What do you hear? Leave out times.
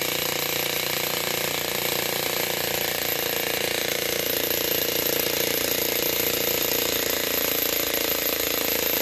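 Handheld electric demolition hammer breaking up a cement-concrete road surface.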